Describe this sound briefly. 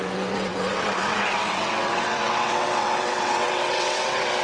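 Lifted 4x4 pickup truck's engine revving hard under full throttle on a dirt race course.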